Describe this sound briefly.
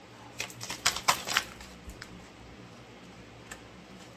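Oracle cards being handled and set down on a table.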